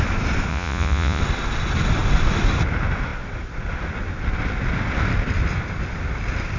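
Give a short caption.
Wind buffeting the camera microphone over a steady low rumble, typical of riding on an open moving vehicle.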